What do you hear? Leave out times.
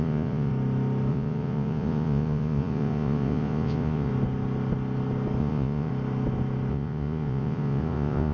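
Motorboat engine running at a steady pitch at speed while towing an inflatable tube, with the rush of the wake and wind underneath.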